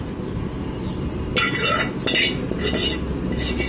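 A utensil scraping and clinking against a pot about five times in quick succession as the last of a thickened milk mixture is poured out of it.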